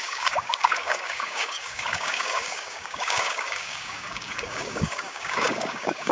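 Grey Norwegian Elkhound digging in dry beach sand: irregular scratching and rustling of sand close to the microphone.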